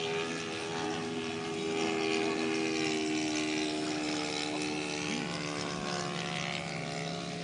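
Small propeller floatplane's engine droning steadily overhead as it flies past, its pitch sinking slowly. It is loudest about two seconds in, and a lower hum joins it about five seconds in.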